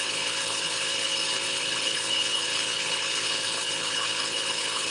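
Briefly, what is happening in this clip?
Pressure washer running steadily: a constant mechanical hum with a high whine over a hiss.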